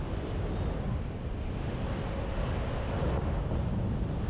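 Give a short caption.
Wind buffeting the microphone: a steady, loud low rush of air noise, with a faint, slightly wavering tone underneath.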